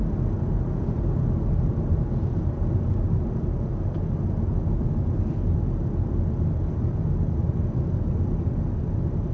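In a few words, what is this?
car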